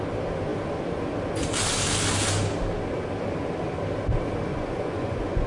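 MIG welder tacking a steel-tube frame: one burst of welding-arc noise about two seconds in, lasting about a second, over the steady hum of the welding machine. A single small knock follows a couple of seconds later.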